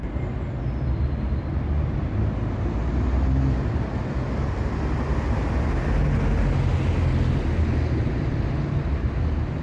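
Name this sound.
traffic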